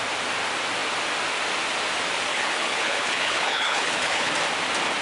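Steady hiss of a light rain shower falling, with a faint voice briefly about three and a half seconds in.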